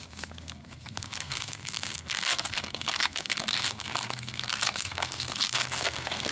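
Paper-foil wrapper of a trading-card pack being torn open and crinkled by hand, a dense irregular crackling that is loudest about two and a half seconds in.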